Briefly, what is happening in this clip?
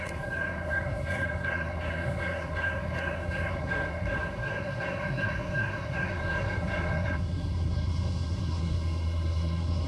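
CSX GE ES40DC locomotive sounding its multi-chime air horn in long blasts.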